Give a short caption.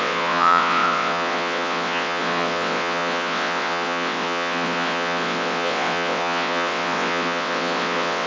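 Shallow rocky creek running over stones, a steady, even rush of water.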